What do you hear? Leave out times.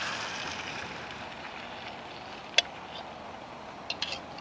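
Leftover sausage, peppers, onion and mushrooms sizzling and crackling in a hot cast-iron skillet.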